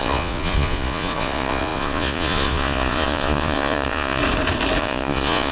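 Mountain bike rolling along a dirt road: a steady low rush of tyre noise with light rattles and one sharp click a little before the end.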